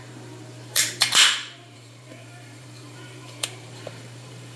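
Aluminium Coke can's pull tab clicking and cracking open with a short fizzing hiss about a second in, followed by a few faint ticks of fingers on the tab. The Coke has been chilled in the freezer, and the release of pressure turns it to slush.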